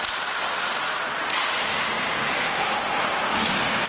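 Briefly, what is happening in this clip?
Ice hockey play.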